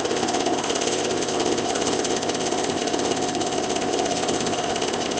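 Film projector running, its mechanism making a steady, rapid, even clatter.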